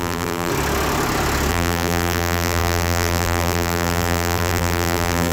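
Blue Bird school bus engine idling with a steady low rumble.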